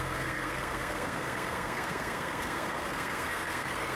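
HUMMER H1's 6.5-litre turbo-diesel V8 idling steadily.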